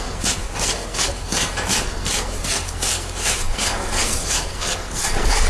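Long-handled asphalt rake scraping over loose asphalt in quick, even strokes, about three a second. Near the end a much louder low rumble comes in.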